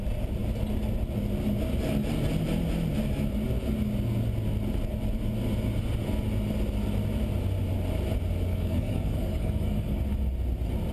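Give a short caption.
BMW E30 318is race car's four-cylinder engine running hard as the car is driven, its pitch rising and falling with the throttle and gear changes, heard from inside the stripped, roll-caged cabin along with tyre and road noise.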